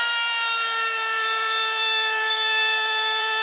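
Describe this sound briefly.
Router spindle of a homemade CNC machine running at full speed while its bit surfaces an OSB spoilboard: a steady high-pitched whine over the hiss of the cut.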